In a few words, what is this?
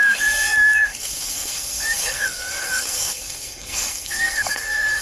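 grass rustling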